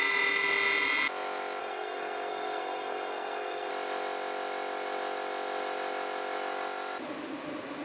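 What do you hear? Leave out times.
CNC 6040 router's spindle running at high speed while a 2 mm carbide end mill cuts aluminium: a loud, steady whine made of several tones.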